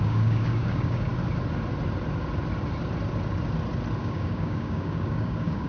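A steady low engine hum over a faint even background noise.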